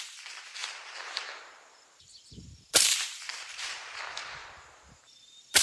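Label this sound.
rifle gunshot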